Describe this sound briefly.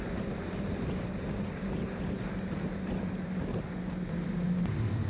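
Snowmobile engine running at speed on a groomed snow trail.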